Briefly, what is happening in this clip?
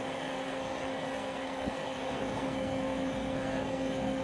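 CNC wood router running: a steady whine over a loud hiss.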